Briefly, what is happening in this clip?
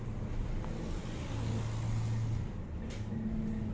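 Cabin noise of a MAZ-103T trolleybus under way: steady road rumble with the hum of its electric drive.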